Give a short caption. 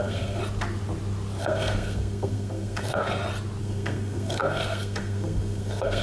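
A kitchen knife slicing through a peeled kiwi.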